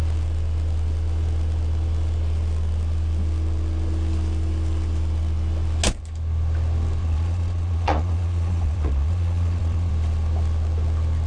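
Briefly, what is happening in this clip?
Boat engine running as a steady low drone, heard inside the pilothouse cabin.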